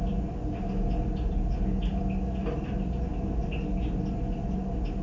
sunny day, snow is melting on the roof, geophone on rain pipe
Utenos apskritis, Lietuva